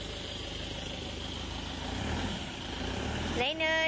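Mahindra Bolero's diesel engine idling with a steady low hum, growing a little louder about two seconds in.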